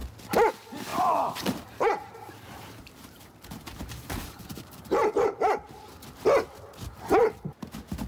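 A dog barking repeatedly in short single barks, with a quick run of three barks a little past halfway.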